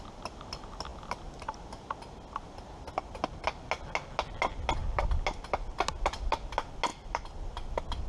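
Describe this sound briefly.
Small hatchet chopping a piece of wood on a chopping stump.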